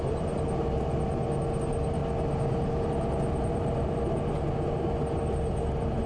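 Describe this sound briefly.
Cabin sound of a 2016 Gillig BRT bus with a Cummins Westport natural-gas engine and Allison B400R transmission cruising at freeway speed: a steady engine drone and road rumble.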